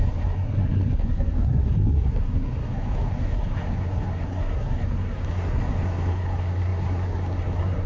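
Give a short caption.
Takeuchi TB125 mini excavator's diesel engine running steadily at idle.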